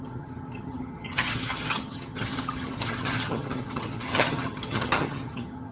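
Crinkling and handling of paper fast-food packaging, a fries carton and nugget boxes moved on a table, in short scattered crackles starting about a second in, over a steady low hum.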